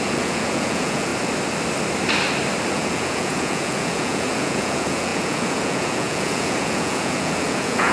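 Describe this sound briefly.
Steady rushing noise of a full-scale office-cubicle fire test, with the workstation burning while the heptane spray burner and the lab's exhaust hood run.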